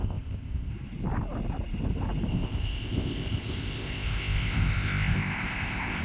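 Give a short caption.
The diesel engine of a KAT 2004C 200 hp four-wheel-drive tractor running as it drives backward and forward.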